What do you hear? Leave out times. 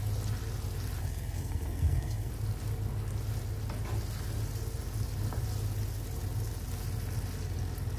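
Wooden spatula stirring fish sauce frying in oil in a pan, with a quiet steady sizzle and soft scraping ticks over a low hum.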